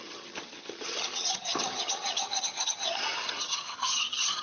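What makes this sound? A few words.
toothbrush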